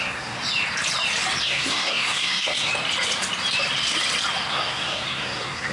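Water poured from a plastic bowl into a surface well pump, splashing and trickling as the pump is primed after being drained. The pouring fades toward the end.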